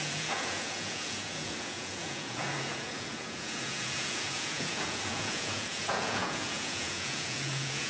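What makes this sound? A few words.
barn ambience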